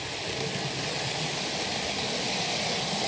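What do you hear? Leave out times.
OO gauge model passenger trains running on the layout, wheels rolling on the track with a steady rushing noise and a faint motor hum.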